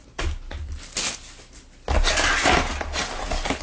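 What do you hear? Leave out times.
Plastic wrap and foil trading-card packs crinkling and tearing as a hobby box of Panini Select soccer cards is unwrapped and its packs handled and opened, in irregular rustling bursts.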